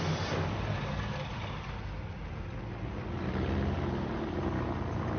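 Engines of a military truck and a sidecar motorcycle driving past: a low, steady engine drone that grows louder about three and a half seconds in.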